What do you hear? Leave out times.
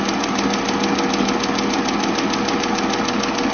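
Small lathe and tool-post grinding wheel running steadily with a fast, even ticking while a new clock pivot is ground to size.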